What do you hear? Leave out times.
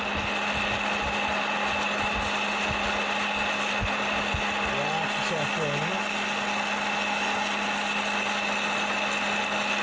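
Hot-air popcorn popper running with a steady fan-motor whine and rush of air as coffee beans tumble in its roasting chamber, the roast about two minutes in and nearing first crack.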